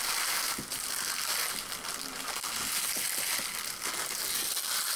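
Foil trading-card pack wrapper being crinkled and crumpled in the hands: a continuous crackly rustle with many small clicks, loudest at the start and again near the end.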